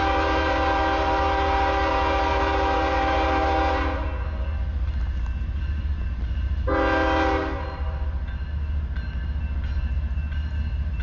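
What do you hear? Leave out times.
Diesel locomotive's multi-chime air horn.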